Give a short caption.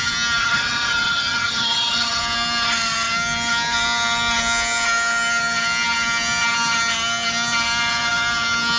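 Cordless Dremel Lite rotary tool whining at a steady speed while its round sharpening bit grinds a chainsaw chain's cutter tooth.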